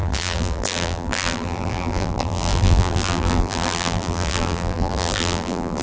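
Rustling, scuffing and light knocks of a handheld phone camera being picked up and carried, a dozen or so brief scuffs with the sharpest about a second in, over a low hum.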